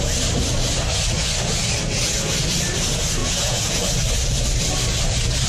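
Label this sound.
sandpaper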